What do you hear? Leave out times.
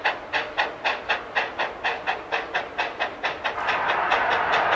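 Steam locomotive WW&F #9, a two-foot-gauge Forney tank engine, working out of sight with a steady beat of exhaust chuffs that quicken as it gathers speed.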